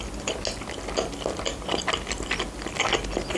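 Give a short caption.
Chewing a mouthful of cream-sauced fusilli pasta close to the microphone.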